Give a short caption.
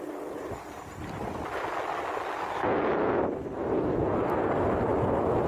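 Wind buffeting the microphone of a hand-held phone on a moving bicycle: a rough rushing noise that grows.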